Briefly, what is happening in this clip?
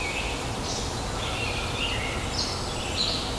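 Small birds chirping and calling over and over, many short calls overlapping, over a steady background noise.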